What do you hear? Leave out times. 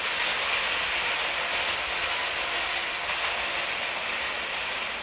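Electric-hauled container freight train passing close by, wheels clattering steadily over the track.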